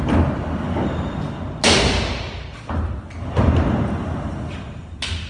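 Frameless glass accordion sliding panels being pushed along their track, the rollers running with a sliding hiss. About one and a half seconds in, the panels meet with a sharp clack that rings on briefly, the loudest sound. Two smaller knocks follow near the end.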